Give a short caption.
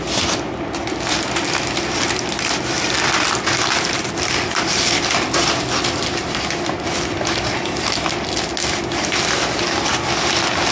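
Newspaper wrapping rustling and crinkling irregularly as it is handled and cut open with scissors around potted plants.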